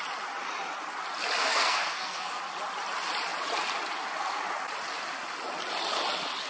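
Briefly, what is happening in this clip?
Small waves lapping and washing on open water.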